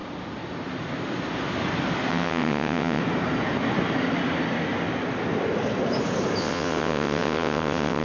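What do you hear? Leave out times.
Freight train of open coal wagons rolling past behind an electric locomotive.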